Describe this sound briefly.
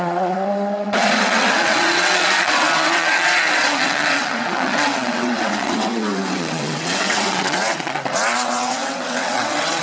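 Rally cars at speed one after another, their engines revving hard and falling back at each gear change or lift through the corners, with tyres squealing and skidding on the tarmac.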